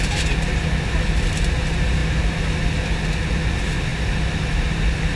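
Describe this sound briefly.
Steady cabin noise inside an Airbus A320 airliner on its arrival descent: a low, even drone of engines and rushing air, with a few faint ticks.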